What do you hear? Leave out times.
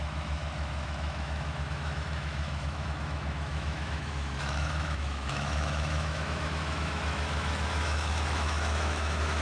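Heavy diesel engines run steadily.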